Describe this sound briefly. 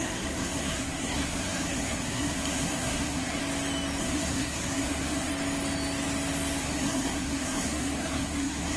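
Sumitomo HA60C asphalt paver's diesel engine running steadily at work, together with a dump truck's engine idling as the truck tips asphalt into the paver's hopper. A steady engine drone with a held hum.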